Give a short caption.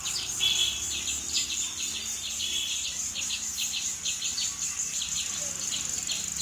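Insects shrilling in a steady high drone.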